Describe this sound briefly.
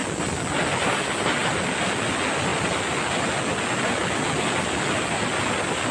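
United aluminium pressure cooker whistling.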